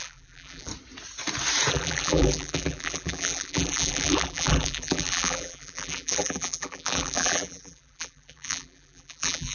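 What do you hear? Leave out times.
Grey plastic poly mailer bag crinkling and rustling as it is handled and opened.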